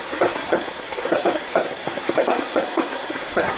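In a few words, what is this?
firecrackers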